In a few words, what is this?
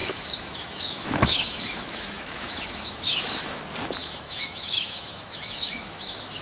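lawn mower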